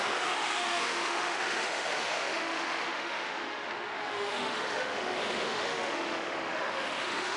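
A pack of stock cars racing on a dirt oval, several engines running loud and steady, their pitch rising and falling as cars go by.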